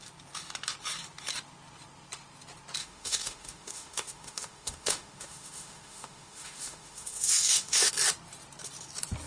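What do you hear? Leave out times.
Sandpaper scratching in short hand strokes against a small model part.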